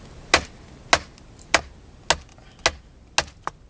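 A wooden baton striking the spine of a Schrade SCHF10 knife to split a large, wet log: sharp knocks evenly spaced about twice a second, seven in a row, then a softer one near the end.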